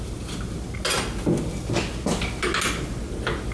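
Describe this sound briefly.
Small metal parts of a Treadle-Vac brake booster clicking and clinking as they are handled on a workbench during teardown.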